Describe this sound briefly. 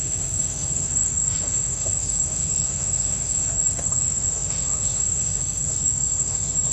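Steady high-pitched insect drone, one unbroken tone, over a low outdoor rumble.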